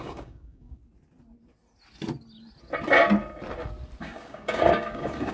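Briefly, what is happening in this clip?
A heavy rolled vinyl bouncy castle being hauled and shifted across the plywood floor of a van: scraping, rubbing and squeaking of the vinyl, with knocks. It comes in irregular bursts.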